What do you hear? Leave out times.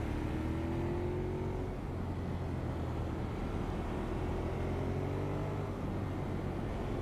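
Ducati Monster's V-twin engine pulling hard under acceleration, its note rising in several steps with short breaks between them, as with upshifts. Heavy wind rush covers it on the helmet camera microphone.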